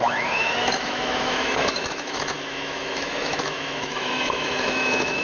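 Electric hand mixer switched on about a third of half a second in, its motor whine rising quickly and then running steadily as the wire beaters beat an egg into stiff choux pastry dough in a stainless steel saucepan, with a few sharp clicks along the way.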